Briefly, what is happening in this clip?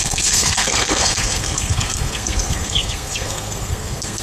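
African elephant drinking from a swimming pool: water trickling and pouring as the trunk draws it up and lifts it to the mouth.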